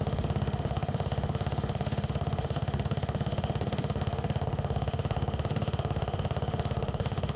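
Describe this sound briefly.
Motorboat engine running steadily, a low even drone that holds the same pitch and level.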